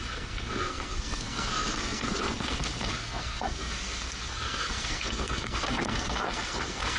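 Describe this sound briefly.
Mountain bike rolling down a dirt trail: a steady rush of wind on the microphone, with constant clicking and rattling of the bike over bumps.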